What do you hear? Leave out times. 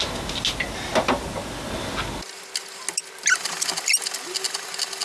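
Stationary exercise bike being pedalled.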